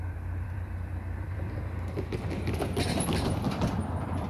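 Low steady drone of a distant diesel locomotive as it approaches down the track, with a stretch of clicking and rattling from about two seconds in until near the end.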